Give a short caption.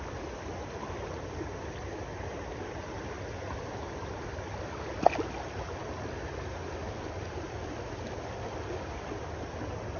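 Shallow creek water running steadily over riffles.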